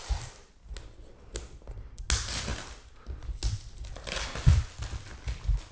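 Plastic wrapping being pulled and crumpled off a product box: irregular crackling with several sharp clicks.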